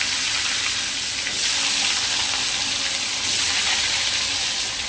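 Raw potato pieces frying in hot oil in a kadhai: a steady sizzle that sets in as the cut potatoes are added to the oil.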